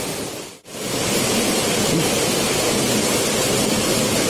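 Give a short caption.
Steady rush of water falling from a waterfall about 20 metres high, an even hiss with no distinct events.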